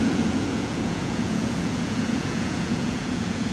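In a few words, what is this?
train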